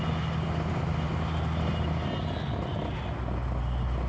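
Bus engine running steadily while driving, heard from inside the cabin, with road noise; about three seconds in its note drops to a lower pitch.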